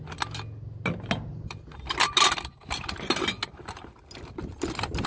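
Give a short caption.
Aluminium solar-panel mounting rails clattering and clinking against each other, the bucket and the corrugated metal roof as they are handled and laid down.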